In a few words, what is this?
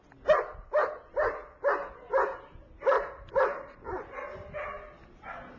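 dog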